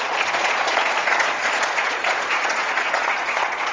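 Audience applauding: many people clapping together at a steady level.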